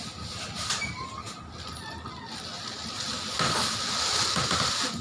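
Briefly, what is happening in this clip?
Thin plastic carrier bags rustling and crinkling in irregular bursts as vegetables are handled in them.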